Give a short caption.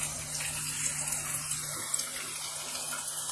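Chicken pakoras deep-frying in hot oil in a kadai: a steady sizzling hiss with scattered crackles and a few sharper pops, slowly softening with the gas flame turned down. Now and then a slotted spoon stirs and taps against the pan.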